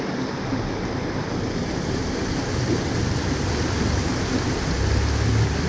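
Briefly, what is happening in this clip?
Shallow stream water running over rocks in a small riffle, a steady rushing.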